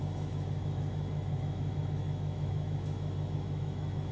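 The Continental F162 gasoline engine of a 1958 Lincoln SA200 engine-driven welder, running steadily: an even, low hum that holds one pitch throughout.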